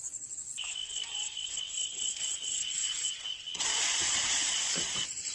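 Insects trilling steadily at a high pitch, with a second, lower trill joining about half a second in and stopping near the end. About three and a half seconds in, a louder rush of noise lasts for over a second.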